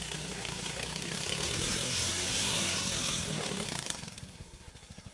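Sport go-kart engine running under throttle as the kart drives, its pitch rising and then falling. About four seconds in it drops to an even, pulsing idle as the kart stops.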